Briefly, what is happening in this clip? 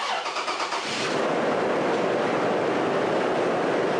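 Toyota 4Runner engine started with the hood open.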